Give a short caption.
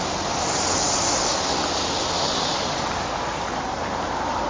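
Steady rain on a town street.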